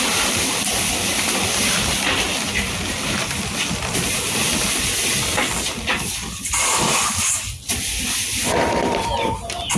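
Freshly fried puffed rice rustling and pattering as it is tipped from a perforated steel colander into a plastic jerry can, then scooped by hand from a bamboo basket in louder uneven bursts over the last few seconds. A short pitched call, perhaps an animal's, comes near the end.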